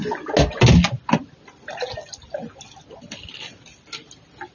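Two sharp clicks close together just under a second in, then faint scattered ticks and small drips, from a grouper being unhooked and its fishing line handled.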